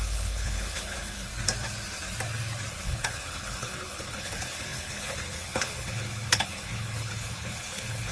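Metal ladle stirring pieces of sea fish braising in a stainless steel pot, over a steady sizzle. The ladle clinks sharply against the pot a few times.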